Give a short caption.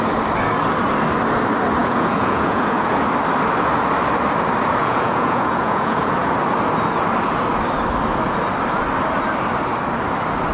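Steady vehicle and traffic noise, an even rumble with no single event standing out.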